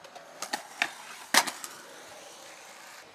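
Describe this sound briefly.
Skateboard wheels rolling on concrete, broken by several sharp clacks of the board striking the ground.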